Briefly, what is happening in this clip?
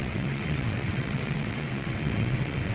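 Wind buffeting the phone's microphone: a steady low rumbling noise.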